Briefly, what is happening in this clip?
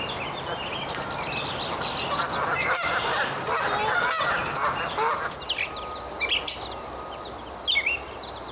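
Birds calling.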